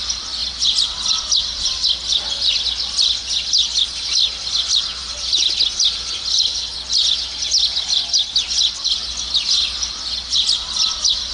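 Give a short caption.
A dense chorus of many small birds chirping rapidly and without pause, all high-pitched.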